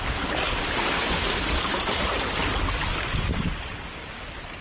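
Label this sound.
wind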